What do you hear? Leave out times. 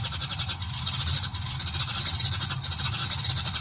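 A flock of small birds chirping in dense, rapid, overlapping calls, over a steady low hum.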